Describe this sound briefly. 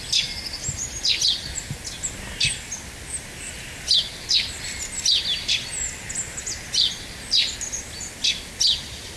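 Small songbirds chirping.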